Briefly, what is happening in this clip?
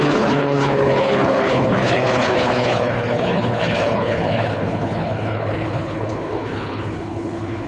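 Several piston-engine propeller aerobatic planes flying past in formation.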